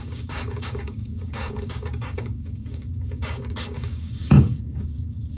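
Gloved hands rubbing and working through damp sisterlocks, giving short, irregular brushy scratching sounds. One sharp thump about four and a half seconds in.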